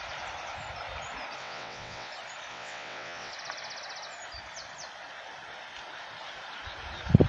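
Steady outdoor rushing background with faint, high small-bird chirps and a fast trill about three and a half seconds in. Near the end, a couple of sudden low thumps.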